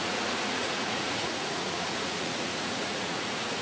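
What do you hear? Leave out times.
Waterfall in a rock gorge on Enfield Creek: a loud, steady rush of falling water with no distinct tones.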